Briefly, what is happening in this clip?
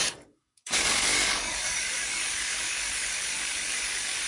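Cordless impact wrench with a 13 mm socket undoing a cross-member bolt under a car: two short trigger blips.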